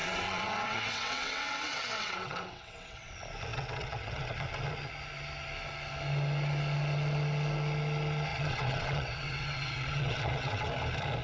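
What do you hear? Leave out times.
BMW F87 M2's turbocharged straight-six through a Fi Exhaust turbo-back valved exhaust, revved and held at steady revs.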